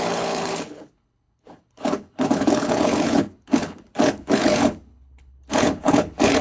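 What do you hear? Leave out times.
Cordless drill boring a hole through a wooden joist.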